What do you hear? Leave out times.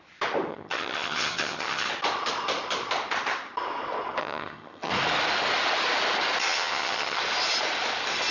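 A hammer driving nails through a wooden skirting board into the wall, in fast runs of sharp blows.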